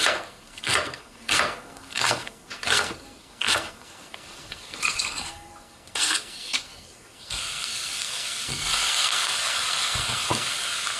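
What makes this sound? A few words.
frying food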